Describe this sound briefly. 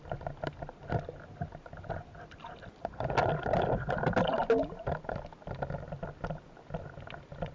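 Underwater sound picked up by a camera mounted on a speargun: a run of sharp clicks and knocks from the gun, shaft and line being handled with a speared fish on the shaft.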